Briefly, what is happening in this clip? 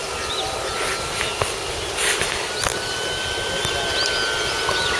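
Electric motor and propeller of an RC Pilatus Porter model plane whining as it flies overhead.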